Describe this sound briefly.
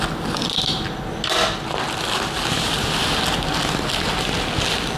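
White plastic courier mailer being torn open and crumpled by hand.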